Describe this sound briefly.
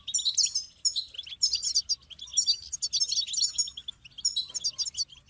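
European goldfinch singing: quick phrases of high, rapid twittering notes with short breaks between them.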